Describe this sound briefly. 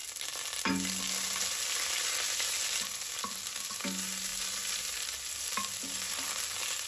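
Onions, curry leaves and pandan leaves sizzling in hot oil in a stainless steel pot, stirred with a wooden spoon that knocks against the pot now and then.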